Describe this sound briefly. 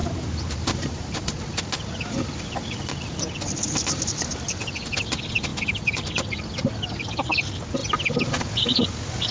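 Chickens clucking.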